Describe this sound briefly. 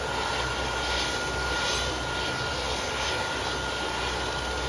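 Leonardo AW139 helicopter's twin turbine engines and main rotor running steadily as it hovers low over a rooftop helipad coming in to land, with a steady high turbine whine over the rotor noise.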